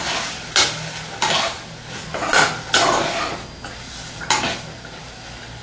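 Metal spoon clanking and scraping against a cooking pot while stirring a tuna, pea and corn filling, about six sharp knocks at uneven intervals, with the filling sizzling faintly in between.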